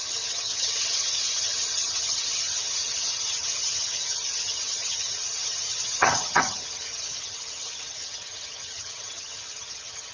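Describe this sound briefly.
Home-made tomato sauce sizzling as it hits a hot frying pan of sautéed onions.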